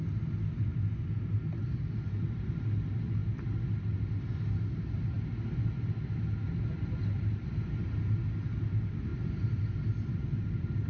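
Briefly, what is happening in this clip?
Cabin noise of a Boeing 777-300ER on descent: its GE90 engines and the airflow give a steady low drone, with faint steady whining tones above it.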